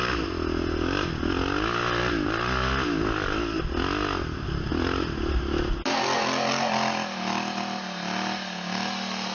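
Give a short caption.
Polaris Sportsman XP 1000 ATV engine under way, revving up and down over and over with frequent clattering knocks and a heavy low rumble.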